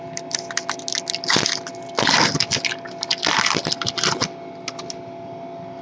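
A baseball card pack's wrapper being torn open and crinkled by hand. It makes a run of sharp crackles, with three louder bursts in the middle, and stops about five seconds in.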